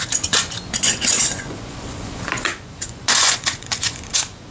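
Small metal camera parts clinking and rattling in a clear plastic parts tub as they are sorted and picked out: several short runs of sharp clicks.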